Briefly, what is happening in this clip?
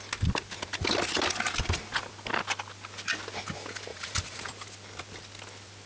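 Irregular small clicks, taps and scrapes of hands and a tool fitting a replacement electrolytic capacitor into a CRT television's circuit board, with a low steady hum underneath.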